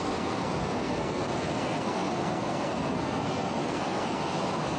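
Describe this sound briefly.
Ocean surf breaking and washing over rocks: a steady, loud rush of waves.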